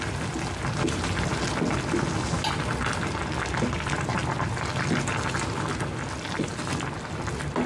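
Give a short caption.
Chicken macaroni soup simmering in a stainless steel pot, stirred through with a wooden spoon, with scattered sharp knocks of utensils against the pot and lid.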